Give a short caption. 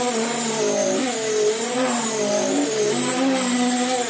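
An electric power tool's motor running steadily, its pitch wavering up and down as the load on it changes.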